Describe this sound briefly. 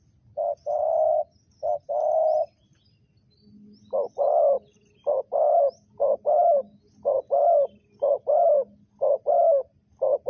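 Spotted dove cooing.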